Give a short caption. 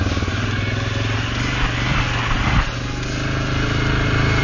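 Suzuki KingQuad 750 ATV's single-cylinder engine running steadily while riding, its pitch rising and falling a little with the throttle.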